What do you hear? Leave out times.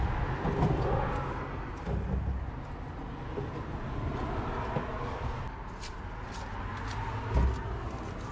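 Plastic soda bottles set down one after another on a plywood cabinet shelf, giving short irregular knocks, over the steady low hum of an idling car engine.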